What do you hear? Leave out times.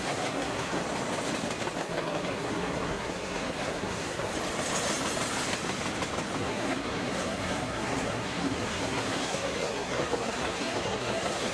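Freight train of trailer-carrying flatcars rolling past close by, with a loud, steady noise of steel wheels running on the rails.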